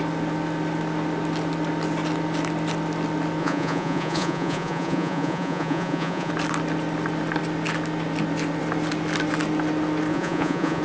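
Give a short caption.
Small lop-eared pet rabbit gnawing a piece of carrot, giving faint, irregular crisp crunches and clicks as its teeth bite off and chew bits. A steady low electrical hum sits underneath.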